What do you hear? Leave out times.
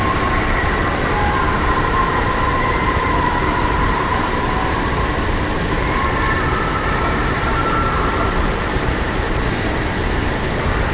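Steady ice-rink background: a constant low hum with faint, distant voices.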